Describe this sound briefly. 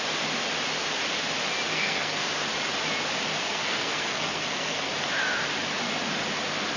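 An inland cargo ship passing close by on a canal.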